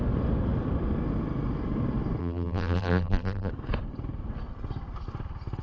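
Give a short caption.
Motorcycle being ridden along a road: the engine runs under steady wind rush on an action camera's microphone.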